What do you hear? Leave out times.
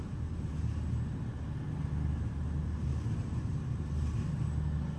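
East Midlands Railway Class 222 Meridian diesel multiple unit pulling out of the platform, its underfloor diesel engines running with a steady low drone as the carriages pass.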